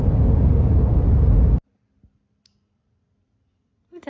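Loud, steady road noise inside a moving car's cabin, heaviest in the low end, cutting off abruptly a little under two seconds in. Near silence follows, with a couple of faint clicks.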